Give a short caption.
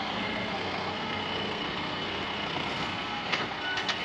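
Tractor diesel engine running steadily while the front-loader grapple works logs, with several sharp clunks and knocks from the grapple and logs along the way.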